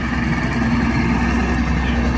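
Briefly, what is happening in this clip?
Daewoo Solar 200W wheeled excavator's diesel engine running steadily under working load, its pitch rising and falling as the machine digs and swings.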